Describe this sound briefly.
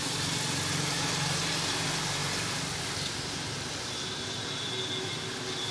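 Steady vehicle noise.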